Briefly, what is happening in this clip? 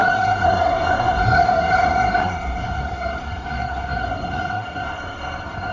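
Japanese railway level-crossing alarm ringing a rapid, evenly repeating two-tone clang while the barrier arms come down, signalling an approaching train.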